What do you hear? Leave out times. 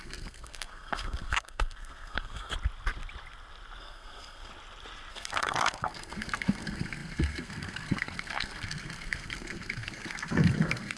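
Muffled underwater water noise picked up through a GoPro's waterproof housing.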